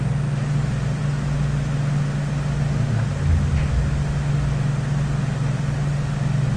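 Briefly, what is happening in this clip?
Steady low hum over faint even background noise, with no distinct events.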